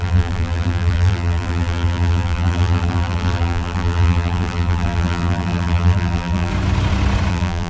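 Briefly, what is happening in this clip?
Swaraj 963 FE tractor's diesel engine running under load as it works the soil.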